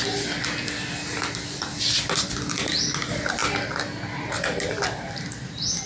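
Puppy chewing a plastic toothbrush: scattered sharp clicks and cracks of teeth biting on the plastic, thickest from about one and a half to four and a half seconds in.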